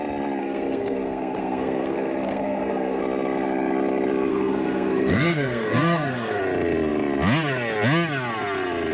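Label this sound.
RC truck engine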